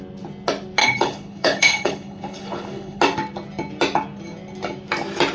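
Kitchen utensils and dishes clinking and knocking: about a dozen irregular sharp clinks, some with a brief metallic ring, over a faint steady hum.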